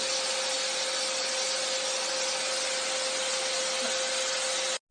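Vacuum cleaner running steadily, a hiss with a steady whine in it, which cuts off abruptly near the end.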